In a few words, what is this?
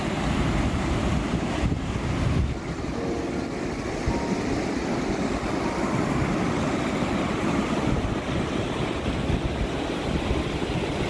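stream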